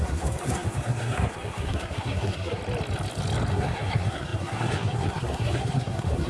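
Grumman F8F Bearcat's Pratt & Whitney R-2800 radial engine running at low power as it taxis, a loud, uneven low pulsing from the propeller and engine.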